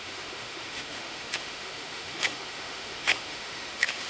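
Knife shaving the tip of a wet balsam fir bow-drill spindle: four sharp scraping strokes, a little under a second apart, over a steady hiss of water.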